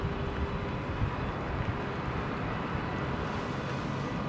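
Wind buffeting the microphone, with a distant VR Class Sr2 electric locomotive faintly audible as a few thin steady tones as it starts to move off with its passenger train.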